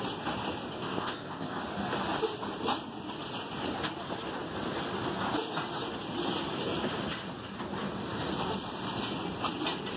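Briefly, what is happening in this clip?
Loaded tank cars of a freight train rolling past slowly in reverse, their steel wheels rumbling and knocking over the rail joints.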